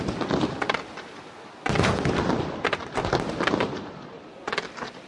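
Fireworks display: aerial shells bursting in rapid volleys of sharp reports with dense crackling, a fresh loud volley starting about one and a half seconds in and another near the end.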